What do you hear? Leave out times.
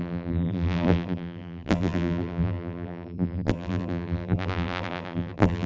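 Aerial firework shells bursting in quick succession.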